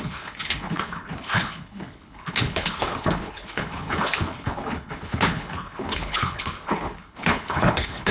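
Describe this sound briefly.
A Boston terrier making vocal noises as it attacks a large inflatable exercise ball, with many irregular knocks and scuffles as the ball and the dog's feet hit the cabinets and wooden floor.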